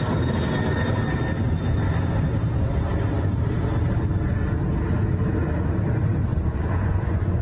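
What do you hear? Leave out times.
Aircraft passing low overhead: a loud, steady engine roar.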